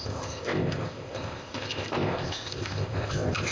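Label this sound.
cage birds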